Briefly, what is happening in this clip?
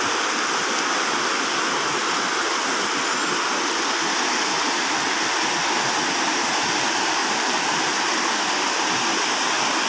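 Fast, swollen river rushing over boulders and rapids: a loud, steady rush of water that does not change.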